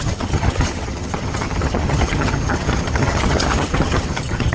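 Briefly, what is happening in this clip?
Mountain bike riding fast down a rocky dirt singletrack: tyres crunching over stones and roots, with a constant clatter of knocks and rattles from the bike over the bumps and wind rumbling on the microphone.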